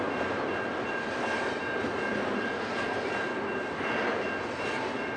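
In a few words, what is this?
freight train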